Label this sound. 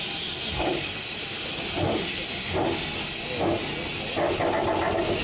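steam locomotive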